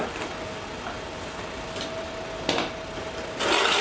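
Handling noise of a six-inch PVC pipe and its fittings as a pipe clamp is put on, over a steady faint hum. There is a single click about two and a half seconds in, and a louder scraping rustle near the end as the pipe and fittings shift on the concrete floor.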